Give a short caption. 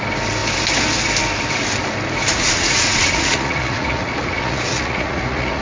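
Thin plastic carrier bag rustling and crinkling in short bursts as large plastic bottles of cider are packed into it, over a steady low hum.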